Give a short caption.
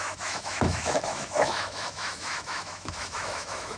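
Microfiber towel rubbing and wiping cleaner foam off a car's interior door panel in repeated short strokes.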